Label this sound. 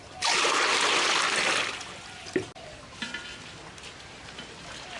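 water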